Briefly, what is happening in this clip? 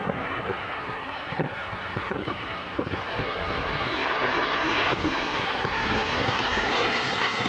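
Boeing 767-336ER's Rolls-Royce RB211-524H engines on final approach passing overhead.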